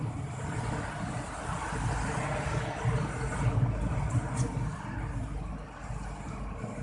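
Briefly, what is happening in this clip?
Road traffic ambience.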